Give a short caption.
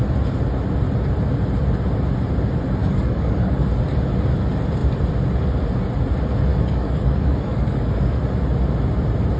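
Steady low roar of a jet airliner's engines and rushing air heard inside the passenger cabin on approach to landing.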